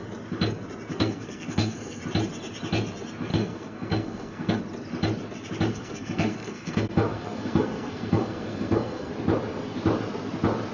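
Steam locomotive working, its exhaust beats coming evenly at about two a second and quickening a little in the second half.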